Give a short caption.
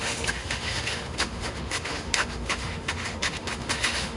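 Small hand trowel scraping leftover wet concrete from a plastic basin and around the base of a metal fence post: a run of short, irregular scrapes and taps.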